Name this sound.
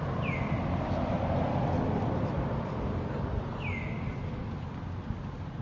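vehicle engine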